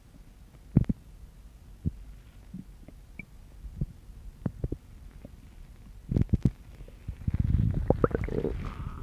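A girl's upset stomach growling: scattered small gurgles and pops at first, then a long, rolling low gurgle that builds over the last few seconds.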